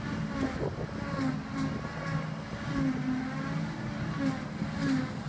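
Krone BiG X 700 self-propelled forage harvester running under load while chopping silage and blowing it into a truck alongside, a steady heavy engine drone whose pitch wavers slightly, mixed with the truck's engine.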